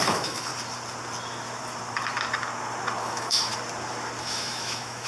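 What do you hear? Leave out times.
Small plastic clicks and ticks of a motorcycle fuse box being handled and pried open with a screwdriver.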